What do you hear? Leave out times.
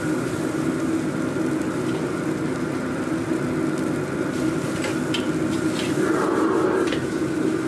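Fried rice being stir-fried in a wok over a gas wok burner: the burner's steady rush with sizzling under it, and the metal ladle clicking against the wok now and then.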